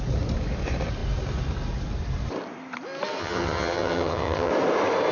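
Car road noise heard from inside the cabin while driving on wet, slushy streets: a steady low rumble, then after an abrupt change about two and a half seconds in, a louder hiss of tyres and engine with a faint rising whine as the car picks up speed.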